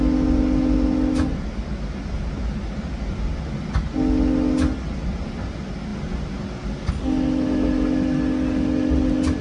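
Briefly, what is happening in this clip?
GO Transit commuter train's horn sounding the grade-crossing signal, long, long, short, long.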